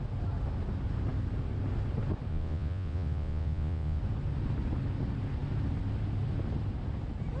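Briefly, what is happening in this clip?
Tour speedboat running fast on the river: a steady low engine drone under wind buffeting the microphone and water rushing past the hull.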